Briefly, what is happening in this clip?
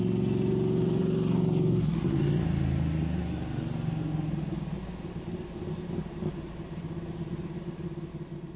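Mazda MX-5 NC's four-cylinder engine (BBR Super 185 tune) on the road, with wind and road noise.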